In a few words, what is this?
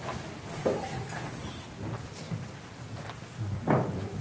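knock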